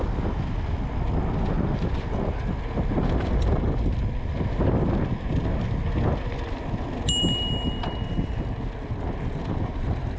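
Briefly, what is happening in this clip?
Wind buffeting the microphone of a moving bicycle, a steady low rumble.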